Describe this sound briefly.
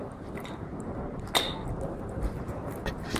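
A puppy chewing and pawing at a hard plastic playpen floor: scattered sharp clicks and taps of teeth and claws on plastic, with three louder knocks spread through.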